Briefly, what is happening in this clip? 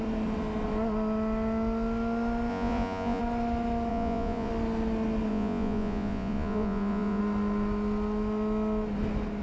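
Yamaha FZ6 Fazer's 600 cc inline-four engine heard from the rider's seat while riding.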